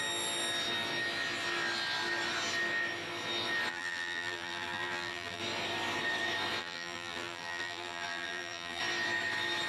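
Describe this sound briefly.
Table saw ripping a hardwood rail fed along the fence.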